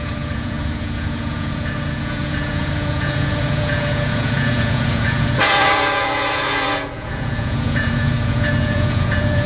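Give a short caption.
Kansas City Southern freight train's diesel locomotives rumbling as they approach a grade crossing. The lead EMD SD70ACe sounds its air horn in two long blasts.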